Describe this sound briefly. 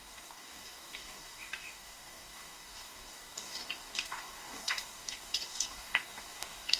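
Sesame balls deep-frying in hot oil in a wok.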